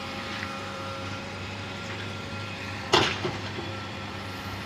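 JCB 3DX backhoe loader's diesel engine running steadily while the backhoe bucket digs into a pile of soil. A single sharp knock about three seconds in is the loudest sound.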